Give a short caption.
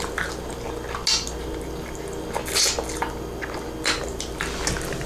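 A person chewing and eating close to the microphone, a meal of fufu, egusi stew and tilapia fish: irregular wet smacks and clicks of the mouth, with no set rhythm.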